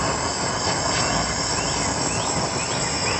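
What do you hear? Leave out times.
Handheld torch running with a steady hiss as its flame melts a lump of tin solder, with insects trilling faintly in the background.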